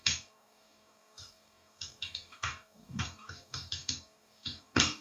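Keys tapped in a quick, irregular run of about fifteen short clicks, some with a dull knock, as numbers are keyed into a calculator.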